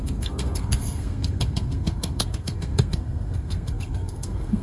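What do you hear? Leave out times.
Rapid small clicks and scraping from a hand and a small trowel working wet cement mix in a pot mold, over a low steady rumble.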